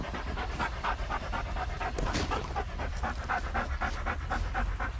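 A dog panting hard in a quick, steady rhythm of short breaths.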